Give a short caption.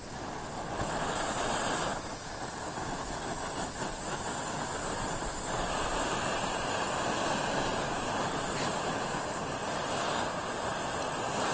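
LPG camping burner running with a steady hissing flame under a titanium pot of water.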